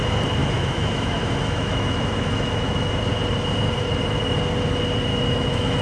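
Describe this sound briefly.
Crane engine running steadily under load as it holds a suspended rooftop air-conditioning unit, a constant drone with a steady high-pitched whine over it.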